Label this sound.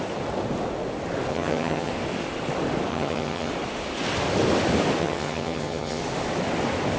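ocean waves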